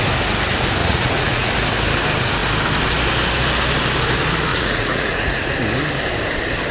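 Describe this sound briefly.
Swollen, muddy floodwater from heavy rain rushing down a small stream.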